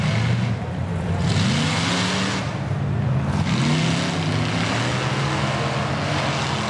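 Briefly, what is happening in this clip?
A mud-bog pickup truck's engine running hard under heavy throttle as it churns through deep mud. The engine's pitch climbs and falls several times with the revs.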